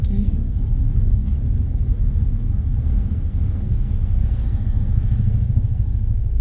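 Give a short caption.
Steady low rumble of a car's engine and tyres, heard from inside the cabin as the car drives slowly along a street.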